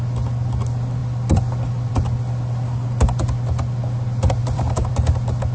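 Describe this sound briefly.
Computer keyboard being typed on in scattered keystroke clicks.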